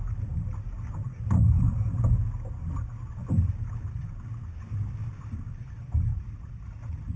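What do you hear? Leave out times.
Outrigger canoe under paddle, heard from a stern-mounted camera.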